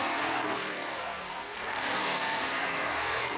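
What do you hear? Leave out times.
Horror-film score played in reverse: a dense, engine-like drone whose many overtones sweep up and down in pitch together, like a revving chainsaw.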